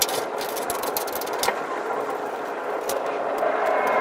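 Scissors cutting through cardstock: faint, irregular snips and paper rustle.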